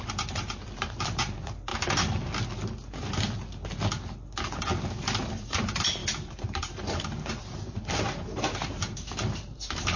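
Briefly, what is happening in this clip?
Chestnuts in hot water being stirred with silicone-tipped kitchen tongs in a ceramic bowl: irregular clicks and knocks of the nuts and tongs against each other and the bowl.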